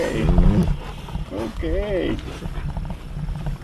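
Dogs whining: a few short calls that rise and fall in pitch, over a steady low rumble.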